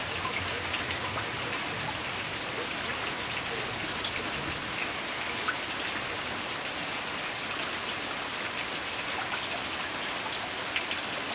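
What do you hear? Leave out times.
Steady rain falling on garden foliage and ground.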